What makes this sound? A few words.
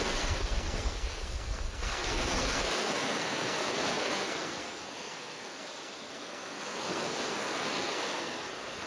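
ocean waves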